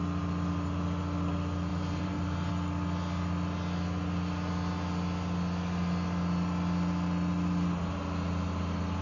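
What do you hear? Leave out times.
An old John Deere excavator's 404 six-cylinder diesel running steadily as the machine tracks along, growing slowly louder as it comes closer.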